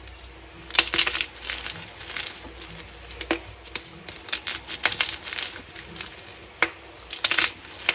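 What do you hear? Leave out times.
Dyed gym chalk blocks crunched and crumbled by hand into a heap of loose chalk powder: sharp, irregular snaps as chunks break, over a steady grainy crunch of powder and fragments being squeezed and stirred.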